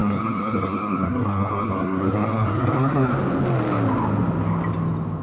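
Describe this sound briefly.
Car tyres squealing in a burnout while the engine revs.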